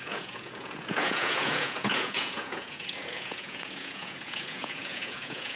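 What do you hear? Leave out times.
Household handling and movement noises: scattered sharp clicks and knocks.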